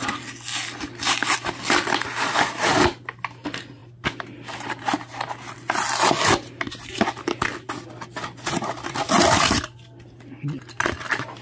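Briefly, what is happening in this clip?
A cardboard-and-plastic toy blister pack being torn open by hand: irregular ripping of the card and crinkling of the plastic bubble, coming in bursts and loudest a few times.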